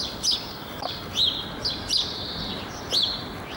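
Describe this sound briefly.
Small birds chirping.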